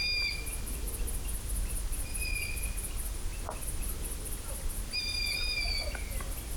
Winkel, Kleinzerlang, Deutschland - night ambience, crickets, owls, a donkey
village Kleinzerlang, night ambience, owl calls (Asio otus), unreal scream of a donkey at 1:20, an unidentified animal strolling in the grass nearby, could be a raccoon or badger... and some digesting sounds of the recordist... noisy recording, slightly surpressed in audacity
(Sony PCM D50, Primo EM172)